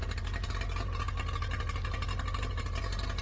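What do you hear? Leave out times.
Small boat's outboard motor running steadily at idle out of the water, fed cooling water from a hose. To its owner it sounds nice and smooth.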